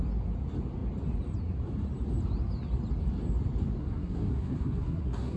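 An R160A subway train approaching on elevated track, its wheels on the rails making a steady low rumble that builds slightly. A few faint clicks come near the end.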